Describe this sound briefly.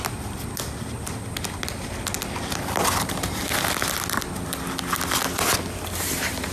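Vinyl upholstery sample cards being leafed through by hand: the thin cards flick and tap against one another in scattered sharp clicks, with a few short crinkles of a loose plastic cover sheet.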